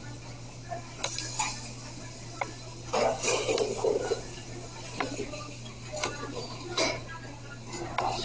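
Kitchen clatter: metal pans and utensils knocking and clinking in sharp, scattered strikes, with a denser burst of clatter about two and a half to four seconds in, over a steady low hum.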